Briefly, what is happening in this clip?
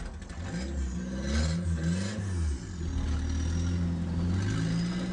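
Turbocharged Nissan CA20ET four-cylinder engine in an S12 Gazelle, heard from inside the cabin, revving hard under load. Its pitch climbs and drops again and again as the car accelerates and comes off the throttle.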